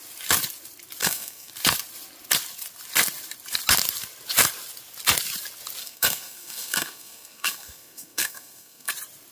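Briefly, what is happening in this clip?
Hand hoe chopping into dry, clumpy soil.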